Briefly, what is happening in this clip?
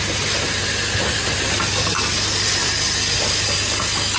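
Pneumatic automatic door hinge assembly machine running: a steady hiss with many small clicks and clacks, over a low hum.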